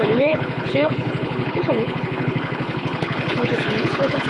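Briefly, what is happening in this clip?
Four-stroke IMF scooter engine idling with a steady, even low pulse.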